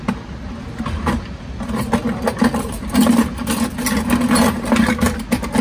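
Plastic clicking and rubbing from fingers working an IP camera cable's RJ-45 connector and its plastic waterproof housing. A few scattered clicks come first, then a dense run of quick clicks and scrapes from about two seconds in.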